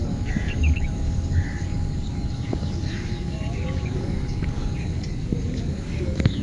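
Birds calling outdoors in short chirps and quick falling notes, heard over low wind rumble on the microphone.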